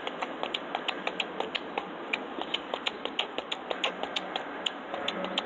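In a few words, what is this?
laptop keyboard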